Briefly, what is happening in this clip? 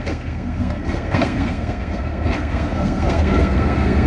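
Train of Mk3 passenger coaches, with Class 68 diesel locomotive 68017 in the consist, passing close at speed.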